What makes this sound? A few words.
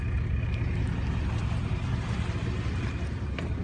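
truck engine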